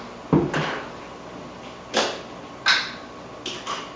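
Several sharp clicks and knocks at irregular intervals as a glass swing-top bottle and a plastic measuring cup are handled over a wooden counter, with one duller thud about half a second in.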